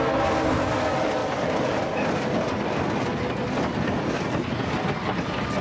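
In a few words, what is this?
train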